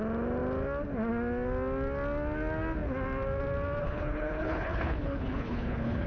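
Kawasaki Z900's 948 cc inline-four accelerating through the gears. The engine note climbs and drops at an upshift about a half, two and a half and four and a half seconds in, then settles to a steady, slowly falling note.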